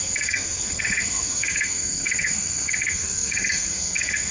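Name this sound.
insects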